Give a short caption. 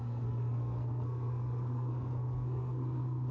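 Motorbike engine running at a steady cruising speed, with wind rushing over the microphone.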